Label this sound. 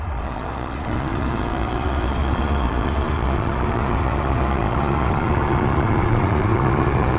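truck engine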